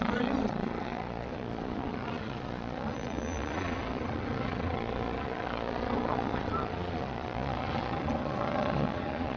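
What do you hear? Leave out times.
A steady low rumble of outdoor noise with faint distant voices, without any single loud event.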